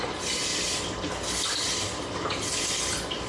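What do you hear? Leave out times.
Beef broth pouring from a carton into a stockpot of soup.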